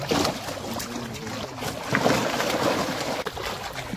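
Water splashing irregularly as fish thrash in a drag net hauled through shallow river water, with people wading around it.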